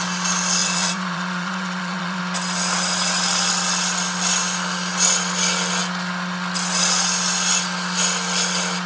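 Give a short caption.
Wood lathe running with a steady hum while a hand-held turning tool cuts a spinning wood blank, a rough shaving hiss that stops briefly several times as the tool comes off the wood.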